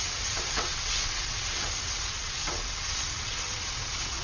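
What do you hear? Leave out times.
Chhana and green peas sizzling with a steady hiss in a non-stick frying pan while a spatula stirs through them, with a few short scrapes against the pan.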